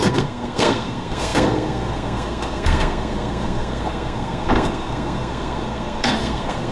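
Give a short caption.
Chef's knife cutting leafy salad greens, including curly chicory, on a plastic cutting board.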